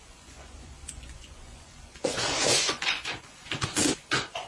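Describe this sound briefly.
A run of close handling sounds of hard household items: many sharp clicks, taps and knocks as plastic and hard pieces are set down, fitted and moved.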